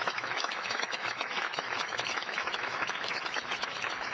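Audience applauding: a steady, dense patter of many people clapping.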